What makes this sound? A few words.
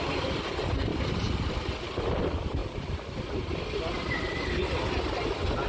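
applause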